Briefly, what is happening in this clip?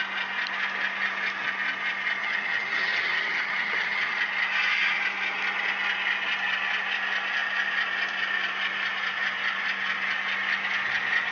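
Model train rolling along the track.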